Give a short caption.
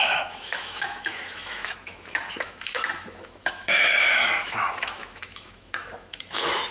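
Close-up eating sounds: a man slurping instant noodles and chewing with his mouth open, with several loud slurps spread through and wooden chopsticks clicking against a stainless steel bowl in between.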